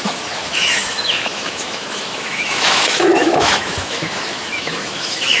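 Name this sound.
bird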